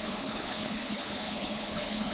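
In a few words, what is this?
robot vacuum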